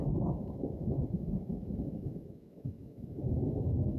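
Rolling thunder: a deep rumble dies down, swells again a little after three seconds in, then fades near the end.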